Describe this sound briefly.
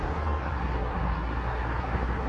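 Steady road traffic noise with a deep low rumble, from vehicles on the freeway overpass and the road at the crossing.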